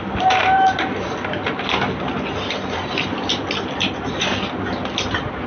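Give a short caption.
Chewing and wet mouth sounds of people eating steamed momos.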